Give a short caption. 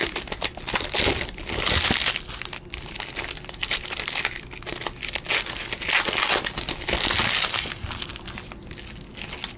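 Foil wrappers of Panini NBA Hoops basketball card packs crinkling and tearing as the packs are ripped open and emptied by hand, in irregular bursts one after another.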